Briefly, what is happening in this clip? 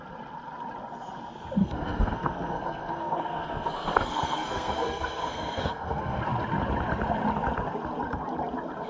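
Underwater scuba breathing.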